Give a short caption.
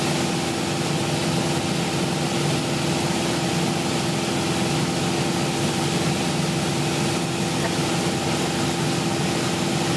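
Cabin noise of a Piper Warrior in flight: the four-cylinder Lycoming piston engine and propeller drone at a steady, unchanging pitch under a constant rush of air over the airframe, heard from inside the cabin.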